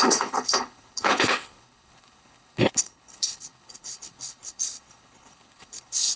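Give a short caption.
A few sharp metallic clinks of small metal rifle parts being handled and set down.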